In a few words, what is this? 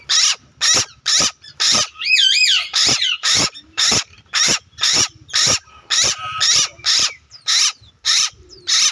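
animal call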